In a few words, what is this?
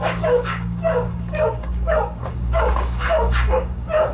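dog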